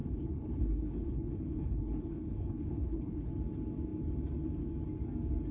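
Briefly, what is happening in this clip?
Cabin noise of a Boeing 737-900 taxiing, heard from a window seat over the wing: a steady low rumble of the CFM56-7B engines at taxi power and the airframe rolling, with a thin steady whine running through it.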